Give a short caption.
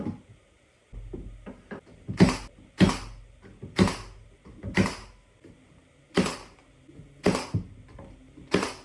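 Cordless nail gun firing nails into wooden trim boards: a long series of sharp shots, some in quick pairs.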